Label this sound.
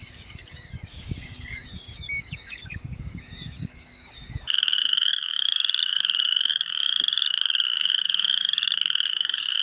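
frog chorus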